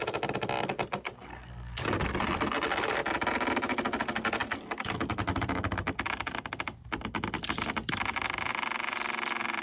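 Beyblade Burst spinning top running across a plastic Beyblade Burst stadium floor, giving a fast, continuous rattle of clicks, which turns steadier and more even in the last couple of seconds.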